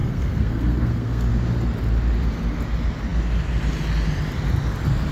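Steady low rumble of street traffic in slushy snow, with a fainter hiss joining in about three and a half seconds in.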